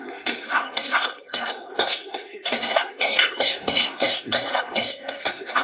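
Steel spoon scraping and clinking against the inside of a steel mixer jar as ground coconut masala paste is scraped out into a pot. The clinks and scrapes come sparsely at first, then quick and loud for the last few seconds.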